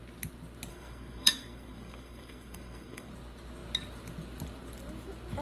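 Metal potato masher mashing avocados in a glass bowl: soft squishing with a few sharp clinks of metal on glass, the loudest about one and a half seconds in. A brief steady hum comes in near the end.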